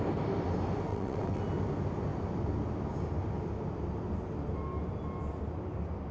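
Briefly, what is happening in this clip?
MTR M-Train electric multiple unit pulling out of the platform: a rising whine from the traction motors as it accelerates, over the rumble of wheels on the rails.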